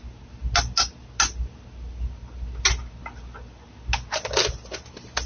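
Scattered light clicks and taps of a plastic measuring spoon against a saucepan rim and of spice containers being handled, irregular, with a quick cluster of taps a little past the middle.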